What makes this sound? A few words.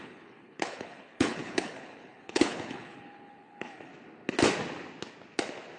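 fireworks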